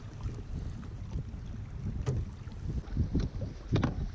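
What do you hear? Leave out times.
Wind buffeting the microphone in a low, constant rumble, with choppy sea water slapping and splashing against a kayak in many short, irregular knocks.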